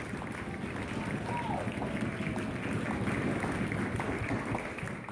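Audience applauding with crowd voices over it, the applause dying away near the end.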